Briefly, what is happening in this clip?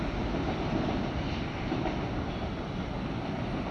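500 Series Shinkansen pulling away, its running noise slowly fading as the train draws off into the distance.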